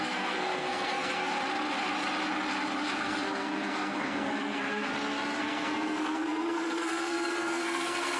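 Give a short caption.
Several Legend cars' Yamaha motorcycle engines running around an oval track. Several engine notes overlap, rising and falling in pitch as the cars accelerate and back off around the laps.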